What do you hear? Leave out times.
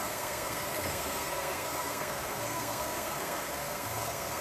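Spray-tan machine's turbine blower running steadily, feeding a hose-fed spray gun: a constant whine over an even hiss of air.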